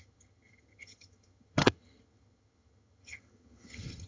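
Small plastic fidget toys being handled and set down: light rustling and soft clicks, with one sharp click a little under two seconds in.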